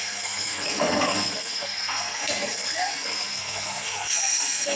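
Coconut shell peeling machine running with a steady high hiss, its spinning toothed blade scraping the shell off a coconut pressed against it.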